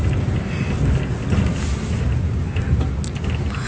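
Steady low rumble of a car, heard from inside the cabin while it is driven.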